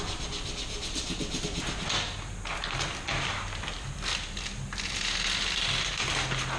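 A hand rubbing vinyl decal transfer paper down onto a wall in quick repeated strokes, then the transfer paper crinkling with a few sharp clicks as it is pressed and handled.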